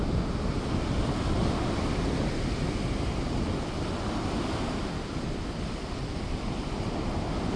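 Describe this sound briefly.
Small surf breaking and washing up a sandy beach.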